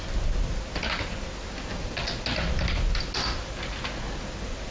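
Computer keyboard being typed on: irregular keystrokes in small runs with pauses between, one key struck harder about halfway through.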